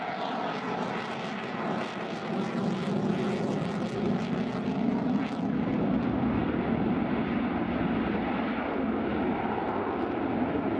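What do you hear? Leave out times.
Eurofighter Typhoon's twin EJ200 turbofan jet engines running loud and steady as the jet flies overhead, the tone sweeping slowly down and back up as it passes.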